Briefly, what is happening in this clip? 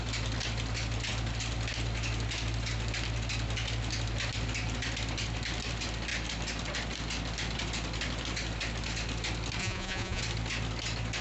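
Belt-driven stone flour mill (atta chakki) running on a 25 HP electric motor.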